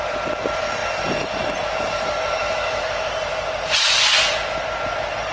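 EMD diesel locomotives running with a steady hum and whine; a little over three and a half seconds in, a loud, short blast of air hisses for about half a second.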